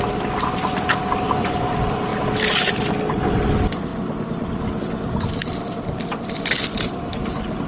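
Steady hum of a boat motor, with wind on the microphone, and two short splashes as a hooked bass is brought alongside the boat.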